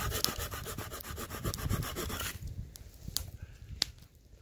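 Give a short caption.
Small hand saw cutting through a dry wooden pole.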